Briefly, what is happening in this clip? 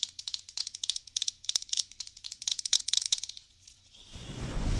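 Makeup brushes worked close against the microphone.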